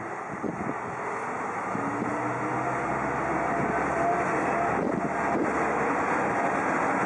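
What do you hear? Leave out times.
A Hitachinaka Seaside Railway diesel railcar passing close by along the platform.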